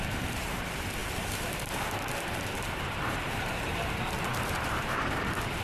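MV Agusta F4's inline-four engine running steadily at low revs as the motorcycle rolls slowly at walking pace.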